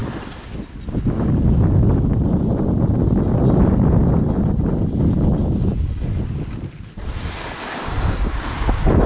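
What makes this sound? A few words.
wind noise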